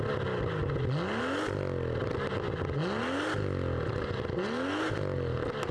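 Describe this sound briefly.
BMW F87 M2's N55 turbocharged inline-six revved through a Fi Exhaust valvetronic catback with the exhaust valves open. Three sets of quick throttle blips from idle, each rev rising sharply and falling back, with idle between the sets.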